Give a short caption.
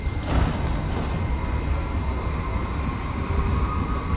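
R68/R68A subway train finishing its stop at the platform.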